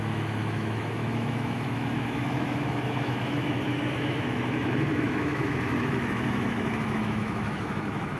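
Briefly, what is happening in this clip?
Hino dump truck's diesel engine running as the truck drives through mud.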